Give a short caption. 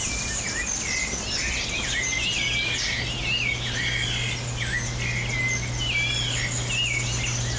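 Songbirds chirping over and over in short, quick arching notes, with insects buzzing high above them and a steady low hum underneath.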